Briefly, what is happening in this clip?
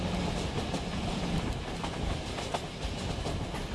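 Train wheels running at speed on the rails, heard from an open coach window: a steady clickety-clack over the rail joints with rushing running noise.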